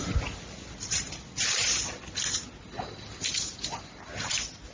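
A few faint, irregular short scuffs and taps over quiet room tone, with no machine hum.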